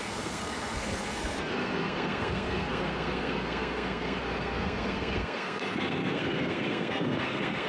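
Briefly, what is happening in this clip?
Outdoor background noise: a steady rumble and hiss.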